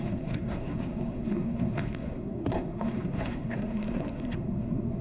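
A small tack weld joining two 7075 aluminium strips is bent by gloved hands until it breaks. There is a small click about two seconds in, then a sharp, louder snap a moment later as the weld breaks off through the middle of the filler rod, followed by a few faint clicks. A faint steady hum runs underneath.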